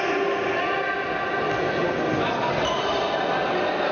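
A futsal ball being kicked and bouncing on a sports hall floor during play, set in a steady din that echoes around the large hall.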